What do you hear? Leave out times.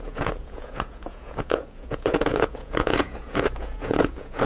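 Shaved ice being chewed and crunched in the mouth, close up.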